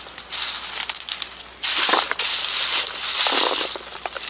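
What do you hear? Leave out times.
Yellow plastic mesh net bags of live snails being opened and shaken out into a styrofoam box: crinkling of the netting with crackling clatter of snail shells.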